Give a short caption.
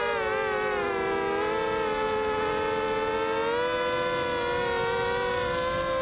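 Toad 260 FPV quadcopter's motors and propellers whining in flight, heard from the onboard camera.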